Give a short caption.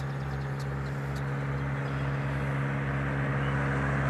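Birds chirping over a low steady hum.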